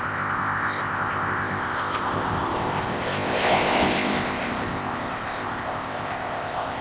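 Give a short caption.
A city transit vehicle running with a steady low hum, growing gradually louder as it approaches.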